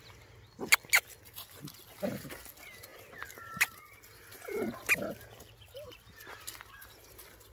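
Eight-week-old puppies play-fighting, giving short low grunts and growls a few times, mixed with several sharp clicks.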